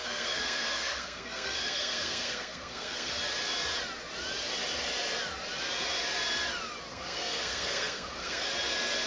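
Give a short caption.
Hair dryer with a narrow 3D-printed nozzle, run on its low setting, blowing wet acrylic paint across a canvas.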